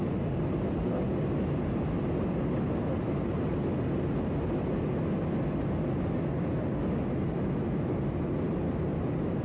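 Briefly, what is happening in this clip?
Steady airliner cabin noise in flight: jet engine and airflow rumble heard from inside the cabin, with a faint steady hum underneath.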